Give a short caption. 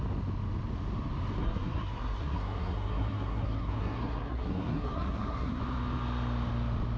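BMW R1200GS Adventure motorcycle's boxer-twin engine running at a steady cruise, with wind rushing over the microphone.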